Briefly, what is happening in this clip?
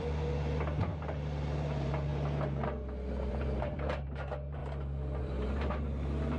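New Holland skid steer loader's diesel engine running hard as the loader works, its pitch shifting several times as it lifts and moves logs on its forks. A few wooden knocks of logs shifting and dropping.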